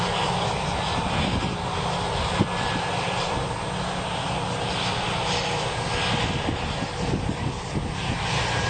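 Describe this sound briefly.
Tractor diesel engine running steadily and loudly, a constant mechanical drone.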